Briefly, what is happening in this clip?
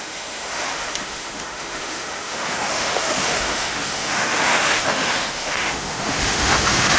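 Skis sliding and scraping over packed snow, with wind rushing on the microphone.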